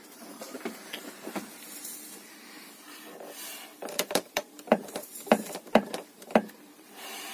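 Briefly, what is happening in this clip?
Close handling noise: faint rustling and scraping.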